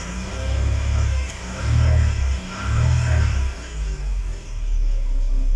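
Mercedes-Benz 190E's M102 four-cylinder petrol engine, heard from inside the cabin, revved up and back down three times, then settling to a steady idle near the end. This is the changeover from petrol to LPG running.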